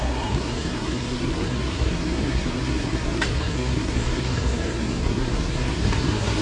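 Steady outdoor street noise, a broad hiss and rumble of traffic, with a faint steady hum under it. A single sharp click comes about three and a half seconds in.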